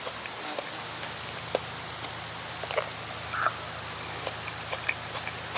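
A person chewing and eating a piece of raw tomato close to a clip-on mic: soft scattered mouth clicks and small smacks over a faint steady low hum.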